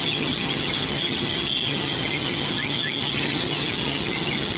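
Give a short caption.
Outdoor bush ambience: a steady, high-pitched insect drone runs throughout, with many short bird chirps scattered across it over a low background hiss.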